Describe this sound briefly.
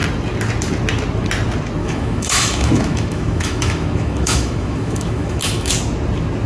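Scattered sharp clicks and cracks of crab shell being broken and picked apart with a metal crab cracker and pick.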